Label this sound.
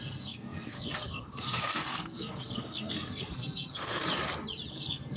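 shovel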